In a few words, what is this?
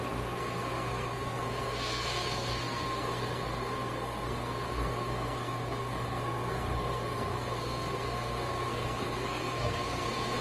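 hum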